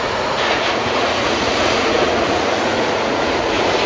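Steady rushing noise of ocean surf breaking along a beach, mixed with wind buffeting the microphone.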